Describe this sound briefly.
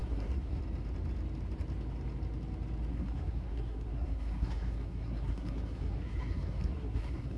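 Scania N230UD OmniCity double-decker bus running along the road, heard from inside the passenger cabin: a steady low engine drone with a faint humming tone from the ZF automatic gearbox, and a few short rattles.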